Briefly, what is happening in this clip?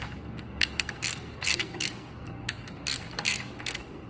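Hand ratchet wrench clicking as nuts on a Thermo King engine's cylinder head are turned.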